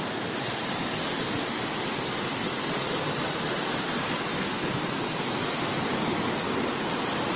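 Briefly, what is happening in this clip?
Kabini river in flood rushing and churning against a low bridge.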